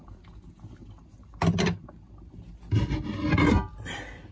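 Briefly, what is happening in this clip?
Rubbing and scraping handling noises in kitchen work: a light click.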